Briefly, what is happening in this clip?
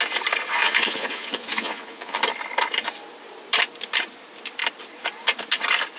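Plastic toy train track sections from a Lionel battery-powered set being handled and snapped together: irregular sharp clicks and light plastic clatter.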